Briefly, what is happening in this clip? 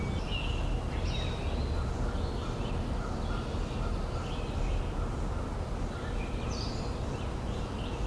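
Many small birds chirping in overlapping short calls over a steady low background noise, like a nature ambience.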